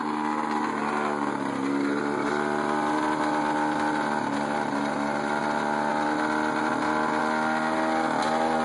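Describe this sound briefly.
Carbureted 115 hp Mercury outboard motor running at fast idle just after a cold start, fed by garden-hose flushing water.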